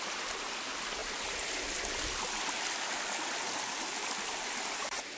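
A shallow forest stream running in a narrow channel, a steady babble of flowing water. It drops off suddenly near the end.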